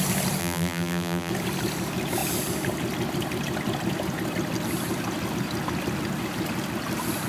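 Rainwater running steadily out of a French drain's corrugated plastic outlet pipe and across the ground in the rain. The strong flow is the sign that the drain is working properly.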